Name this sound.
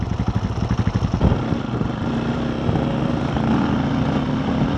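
motorcycle engine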